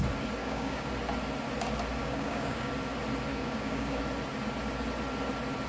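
A steady machine hum and hiss, like a fan or small appliance running, with one short knock just after the start.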